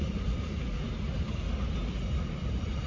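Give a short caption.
Container freight train wagons rolling past at speed: a steady, loud rumble of steel wheels on rail.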